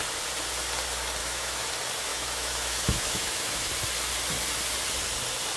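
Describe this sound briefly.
Ground beef and onion sizzling steadily in an electric skillet, a soft even hiss.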